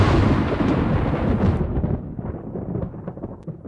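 A deep, thunder-like rumbling noise that fades steadily away. The hiss above it drops out about two seconds in.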